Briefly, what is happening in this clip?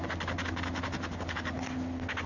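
A coin scratching the coating off a scratch-off lottery ticket.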